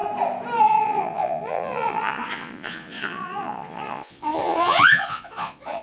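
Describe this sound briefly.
A baby laughing and squealing in high-pitched bursts.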